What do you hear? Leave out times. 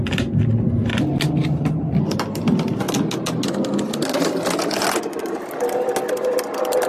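Hand screwdriver undoing the small screws in the plastic underside of a toy RC car: a run of light clicks and taps from the screwdriver, the plastic shell and the tools being handled.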